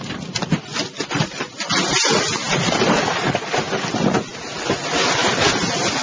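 Tornado wind blowing hard around a car, heard from inside, with rain and flying debris striking the glass and body in many small hits; the noise swells sharply about one and a half seconds in and stays loud.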